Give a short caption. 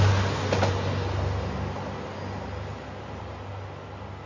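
JR Shikoku 2700 series diesel train passing close by, its wheels clacking over rail joints over a low engine hum.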